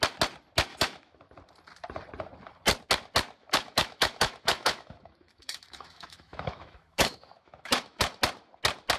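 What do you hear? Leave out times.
Pistol fired in rapid strings.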